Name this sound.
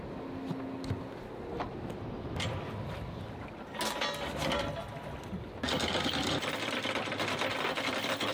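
anchor windlass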